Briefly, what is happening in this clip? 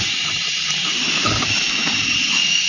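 Steady high-pitched drone of insects in the forest, with a few soft low rustles or footfalls in the leaf litter underneath.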